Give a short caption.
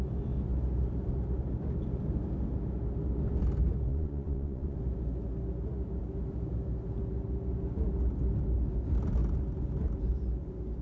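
A car driving along a road, heard from inside the cabin: a steady low rumble of engine and tyres with a faint hum.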